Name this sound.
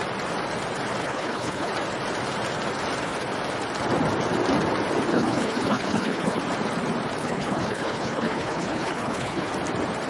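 thunderstorm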